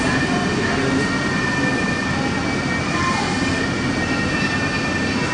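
Steady ambience of a large model railway exhibition hall: an even hum with a constant thin whine, and a faint murmur of visitors' voices.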